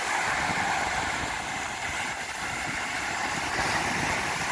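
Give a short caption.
Ocean surf breaking and washing in around rocks.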